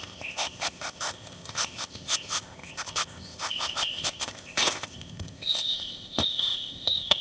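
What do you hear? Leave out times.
A cleaver chopping and shaving the husk of a young green coconut: many sharp chops at an uneven pace. Birds chirp steadily behind it.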